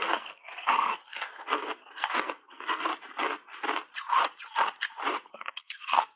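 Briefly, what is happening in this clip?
Mouth crunching and chewing big bites of refrozen, reshaped ice coated in passionfruit pulp: a dense, rapid run of crisp crunches with only brief pauses.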